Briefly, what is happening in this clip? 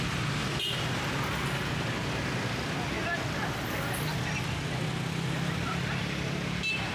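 Steady roadside traffic: car and motorcycle engines running and passing close by, with indistinct voices of people in the background.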